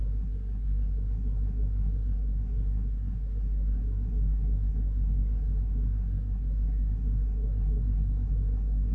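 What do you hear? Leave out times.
Steady electrical mains hum on the recording: a low, unchanging drone with fainter higher tones stacked above it.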